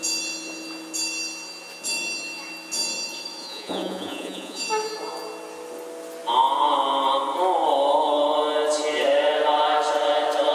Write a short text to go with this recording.
Monks chanting in a temple in Xiangzhou, near Beijing Normal University Zhuhai (BNUZ).